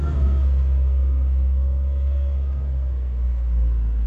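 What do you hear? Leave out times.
Mercedes-Benz MB-trac 1300's six-cylinder diesel engine running steadily under way, heard from inside the cab, with a steady high whine over the engine hum.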